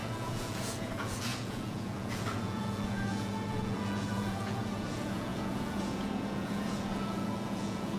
Japan Präfektur ChibaMatsudoShinmatsudo, ７丁目 - Maruetsu-supermarket
this is a walk through my prefered supermarket; this was real shopping to provide you with the original sounds you may hear when go for shopping there;
北葛飾郡, 日本